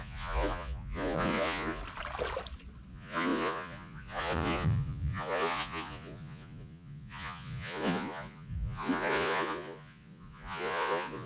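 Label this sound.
rustling leaves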